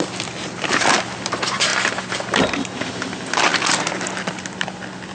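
Pages of a picture book being handled and turned: paper rustling and crinkling in short bursts, with sharp clicks about two-thirds of half a second in and about two and a half seconds in.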